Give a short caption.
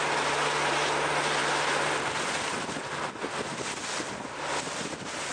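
A boat underway: water rushing past the hull and wind buffeting the microphone, over a steady low engine hum.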